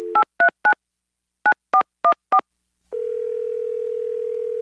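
A telephone dial tone, then seven touch-tone (DTMF) digits keyed, three and then four, each a short two-note beep. A steady ringback tone starts about three seconds in as the call rings through.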